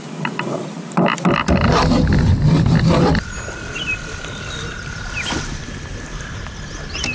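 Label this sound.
birds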